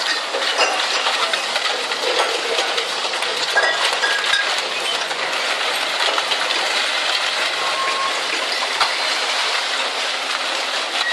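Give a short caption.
Zato Blue Devil twin-shaft shear shredder running, tearing up scrap steel: a steady, dense metallic clatter and clinking of shredded steel with no pauses.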